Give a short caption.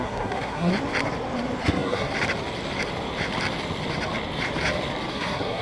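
Airport terminal concourse ambience.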